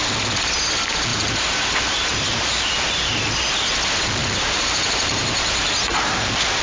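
Two sharp knocks about a second apart near the end, the second louder: a basketball striking hard. Underneath, a steady outdoor hiss with faint bird chirps.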